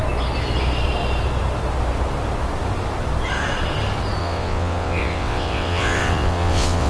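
Birds calling outdoors: about four short, harsh calls spread through, over a steady low rumble on the microphone.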